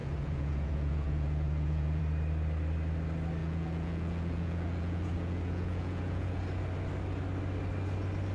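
Scania bus diesel engine running steadily with a deep, even drone; one of its upper tones fades out about five and a half seconds in.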